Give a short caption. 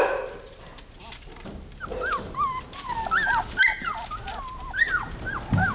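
A litter of Texas Heeler puppies whimpering, squealing and yipping.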